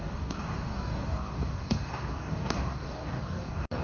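Cricket net practice: faint voices over a steady low outdoor rumble, with two sharp knocks of a cricket ball, about two and nearly three seconds in. The sound cuts out for an instant just before the end.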